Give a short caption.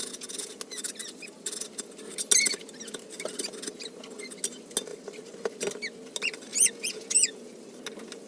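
Small clicks and crackles from a black strip being handled and worked.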